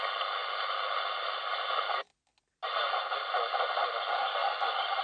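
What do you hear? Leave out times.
Steady static hiss from a President Lincoln transceiver's speaker while receiving a weak, distant station on 26.445 MHz through heavy interference, with faint, barely readable signal in the noise.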